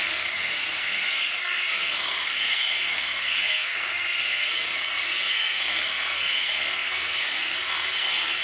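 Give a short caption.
Proctor-Silex electric hand mixer running steadily at speed, its beaters churning thick brownie batter in a glass bowl, with a steady high whine from the motor.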